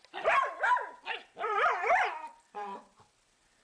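A young dog giving a quick string of high-pitched yapping barks and yelps in a play squabble with an older dog over a toy, stopping about three seconds in.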